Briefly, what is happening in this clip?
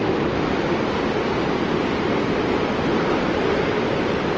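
Ocean surf breaking on a sandy beach: a steady, even wash of waves with no single crash standing out.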